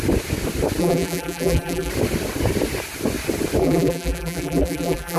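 Low, uneven rumble of wind buffeting the microphone, gusting up and down irregularly.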